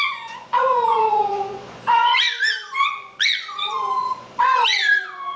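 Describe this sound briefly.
Small dog howling over and over.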